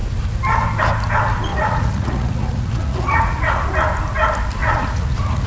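A dog barking in two quick runs: about four barks near the first second, then about six more between three and five seconds in.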